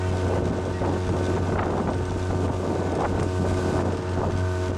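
Outboard motor running steadily as a small boat moves over choppy water, with wind on the microphone and water knocking and splashing against the hull.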